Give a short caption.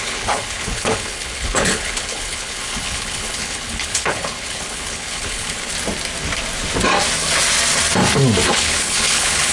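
Vegetables, seafood and glass noodles with chilli flakes frying in oil in a wok, a steady sizzle, with a spatula now and then scraping and knocking against the pan.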